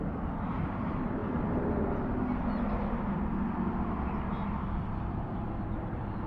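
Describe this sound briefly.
Road traffic noise.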